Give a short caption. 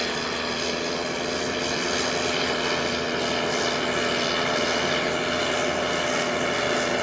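Case IH Puma 225 CVX tractor's six-cylinder diesel engine running steadily under load while pulling a six-furrow plough on rubber tracks.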